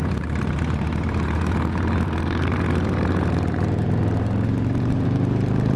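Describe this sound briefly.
Harley-Davidson touring motorcycle's V-twin engine pulling hard up through a gear.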